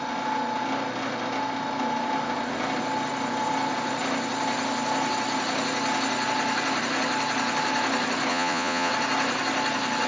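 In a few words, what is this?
drill press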